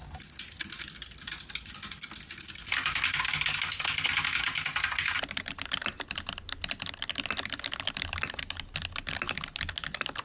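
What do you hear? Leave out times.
Typing on a series of stock keyboards, one after another.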